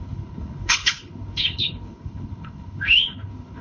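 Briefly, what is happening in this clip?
Budgerigar chirping and squawking in short, separate calls, some sliding up or down in pitch.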